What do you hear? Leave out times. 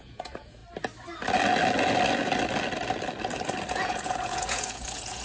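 Water and Orbeez water beads pouring out of a glass jar into a plastic tub. A few light clicks come first.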